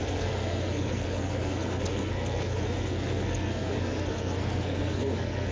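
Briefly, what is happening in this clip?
Steady rush of a fast-flowing river over riffles, an even wash of water noise with a low rumble beneath.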